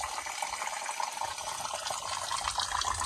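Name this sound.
creek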